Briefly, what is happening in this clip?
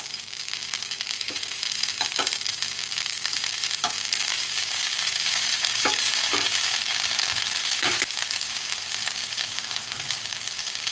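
Pizza crust and tomato sauce sizzling steadily in a hot frying pan.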